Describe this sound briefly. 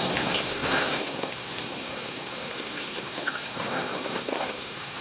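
A small stream under the snow trickling while a plastic water bottle is dipped into it and filled.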